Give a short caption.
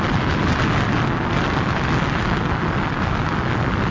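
Steady wind rush on the microphone of a moving two-wheeler riding along a road, with the ride's road and vehicle noise underneath.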